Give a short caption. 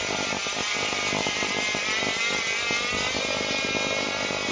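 Bare vacuum cleaner motor running at high speed, a steady loud whine and fan rush whose pitch wavers slightly.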